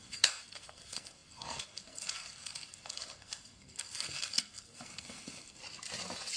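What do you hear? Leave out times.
Protective plastic and foam packaging on a new bicycle's frame crinkling and rustling as it is handled, with many irregular crackles.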